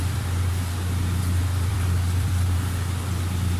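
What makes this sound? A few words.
hum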